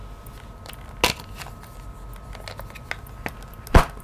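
Handling noise from a Samsung Galaxy S4 spare battery and its plastic charging cradle being moved about on a tabletop: faint small clicks, a light tap about a second in, and a sharp knock near the end as the hand comes down on the cradle and battery.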